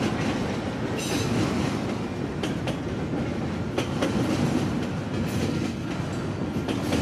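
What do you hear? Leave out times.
A freight train of autorack cars, covered hoppers and tank cars rolling steadily past, a continuous rumble with wheels clicking over the rail joints.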